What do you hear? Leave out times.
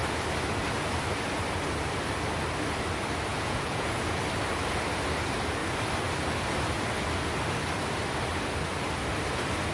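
Heavy rain pouring steadily, a dense even hiss of falling water.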